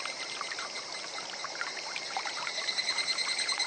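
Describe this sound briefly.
A small forest stream trickling and burbling steadily.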